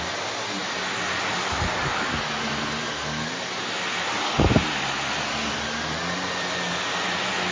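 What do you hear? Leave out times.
Shark upright vacuum cleaner running over a rug.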